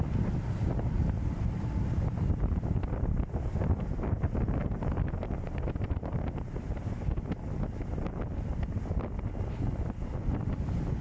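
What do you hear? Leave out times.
Wind buffeting the microphone over rushing, splashing water, a steady loud noise heaviest in the low end.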